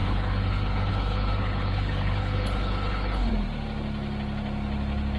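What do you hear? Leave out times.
Kubota BX23s compact tractor's three-cylinder diesel engine running steadily.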